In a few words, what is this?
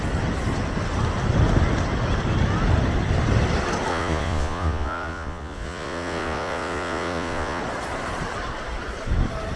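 ocean waves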